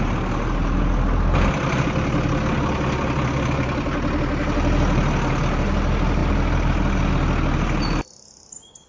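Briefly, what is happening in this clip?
Dubbed-in truck engine sound running steadily.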